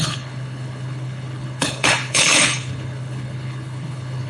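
Metal spoon clinking and scraping against a ceramic bowl of soaked couscous: a few sharp clicks, then a brief scrape about two and a half seconds in.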